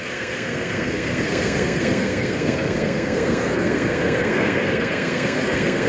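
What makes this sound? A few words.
wind and sea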